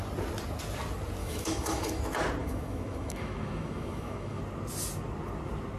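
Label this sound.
card reader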